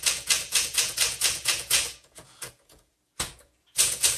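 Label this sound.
typewriter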